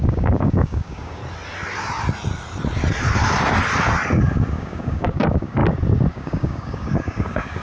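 Road traffic passing on a highway: a car goes by close, with tyre and engine noise swelling and fading about three to four seconds in, over gusts of wind buffeting the microphone.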